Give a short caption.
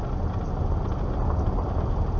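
Car driving slowly, heard from inside the cabin: a steady low rumble of engine and road noise, with a few light ticks and knocks now and then.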